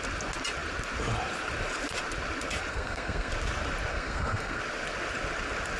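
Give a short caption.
Wood campfire crackling: scattered sharp pops at irregular intervals over a steady background hiss.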